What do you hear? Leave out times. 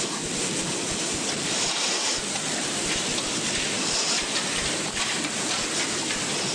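Steady, loud hiss of noise with no other distinct sound: the background noise of an old, degraded recording.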